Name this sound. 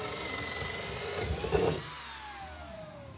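power drill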